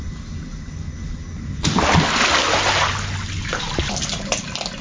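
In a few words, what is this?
gushing water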